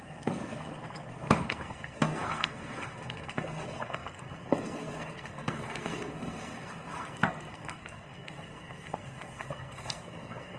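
Carrot halwa bubbling and sizzling in ghee in a large steel pot while a metal spoon stirs it, scraping and knocking against the pot about eight times. This is the roasting (bhunai) stage, with the milk reduced to khoya and frying in the ghee.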